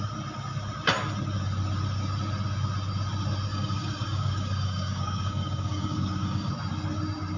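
Komatsu long-reach excavator's diesel engine running at a steady drone while it dredges mud from the canal with its bucket. One sharp knock comes about a second in.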